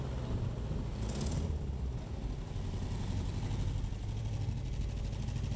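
AME Amazonas 1600 motorcycle's air-cooled Volkswagen Beetle 1600 flat-four engine running steadily as the bike is ridden slowly.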